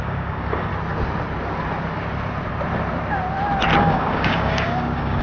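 Steady low outdoor rumble of wind buffeting the camera microphone, with a low hum underneath. A few sharp handling clicks come about four seconds in, with a brief wavering high tone around them.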